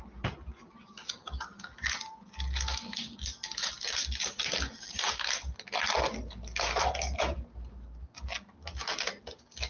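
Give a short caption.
A foil booster-pack wrapper being crinkled and torn open by hand, making irregular crackles.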